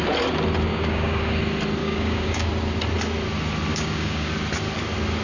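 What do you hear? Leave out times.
Cat 304 mini excavator's diesel engine running steadily as it digs, with sharp scrapes and clanks from the bucket working dirt and rock.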